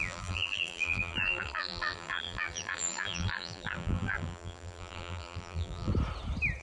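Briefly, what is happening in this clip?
Wild turkey calling amid songbirds singing.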